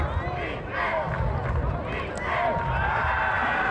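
Crowd in the stands at a high school football game, many voices shouting at once, growing louder over the last second and a half as the play develops.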